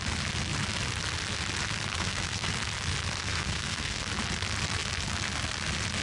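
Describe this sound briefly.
Steady rain falling on an umbrella held over the camera, an even hiss.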